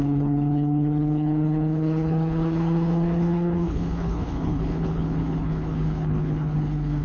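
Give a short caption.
Toyota 2JZ straight-six with a single turbo, pulling under gentle throttle, its note climbing slowly through each gear. The revs drop back at four gear changes.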